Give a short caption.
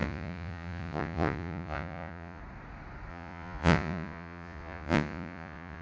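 Aerial fireworks shells bursting, more than a dozen sharp booms at irregular intervals, some in quick pairs, over a steady low background rumble.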